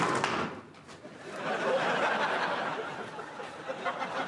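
Studio audience laughing, the laughter swelling up about one and a half seconds in and carrying on.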